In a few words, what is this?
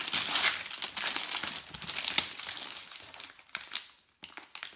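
paper wrapping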